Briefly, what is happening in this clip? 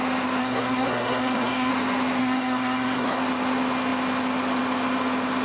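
Steady jet aircraft noise with a held high whine and a lower hum, changing abruptly at several cuts.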